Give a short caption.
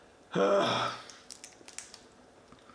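Boiled crawfish shells being cracked and peeled by hand, a scatter of small sharp cracks and snaps.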